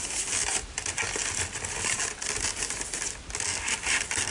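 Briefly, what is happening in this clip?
Ribbon rustling and crinkling in short, scattered bursts as it is scrunched into loops in a Bowdabra bow-making tool.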